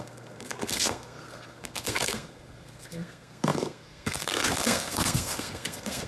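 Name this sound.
packing tape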